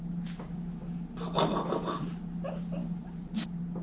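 A black-and-white house cat being held and handled, with a brief rustle about one and a half seconds in and a few faint short sounds after it, over a steady low hum.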